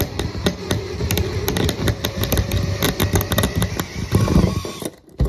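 A drill running in reverse with a left-hand drill bit biting into a stripped screw in a metal channel: a steady grinding chatter of fine clicks as the bit engages and backs the screw out. It stops suddenly near the end.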